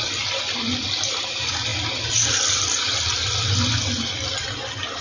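Battered baby corn deep-frying in hot oil: a steady hiss and crackle of bubbling oil, swelling briefly about two seconds in.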